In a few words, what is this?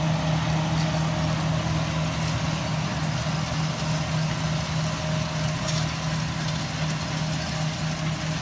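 tractor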